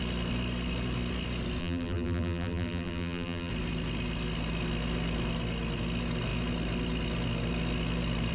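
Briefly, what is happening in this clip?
Fendt 930 Vario TMS tractor's six-cylinder diesel engine running steadily under load, heard close to its exhaust stack.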